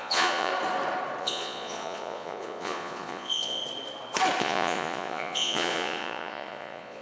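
Badminton doubles rally: shuttlecock struck by rackets, sharp hits about once a second, with short high shoe squeaks on the court mat between them.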